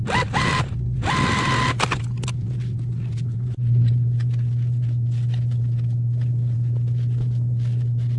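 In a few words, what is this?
sewing machine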